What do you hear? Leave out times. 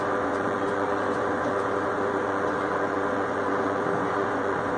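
Induction cooktop running under a pan of dal, giving a steady fan whirr with a hum of several tones.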